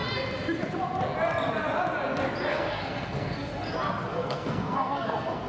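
A basketball being dribbled on a gym's hardwood floor, a few scattered bounces under the continuous shouts and chatter of players and spectators in the hall.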